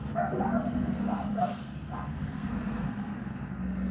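A recovery truck carrying a car pulls away with its engine running, a steady low rumble. In the first half a dog barks several short times over it.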